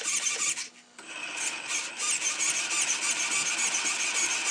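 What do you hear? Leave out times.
Steering servo of a Feiyue FY06 RC truck whining in short, repeated bursts as the front wheels are steered back and forth from the transmitter.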